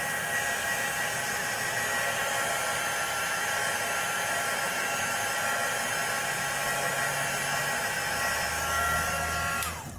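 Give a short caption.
Handheld craft heat gun blowing steadily, with the whine of its fan motor, aimed at a wet watercolor painting to dry the paint.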